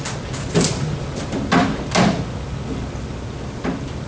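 Handling noise at a lectern: a string of short, sharp clicks and knocks from a tablet and its connection being worked, the loudest about two seconds in.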